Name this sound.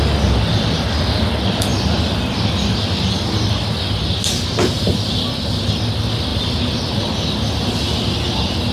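ambient noise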